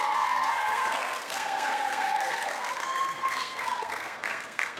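Audience cheering and applauding, with several high-pitched shouts held together over the clapping; the shouting fades about four seconds in, leaving scattered clapping.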